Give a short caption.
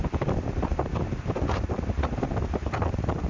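Wind buffeting the microphone of a phone filming from inside a car at highway speed, with steady road and tyre noise underneath.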